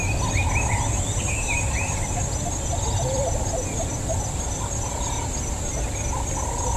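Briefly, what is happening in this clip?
Dawn chorus.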